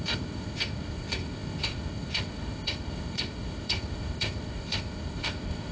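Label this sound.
clock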